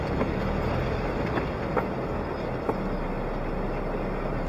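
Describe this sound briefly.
Suzuki Jimny's engine running steadily, heard from inside the cabin, with a few faint ticks scattered through.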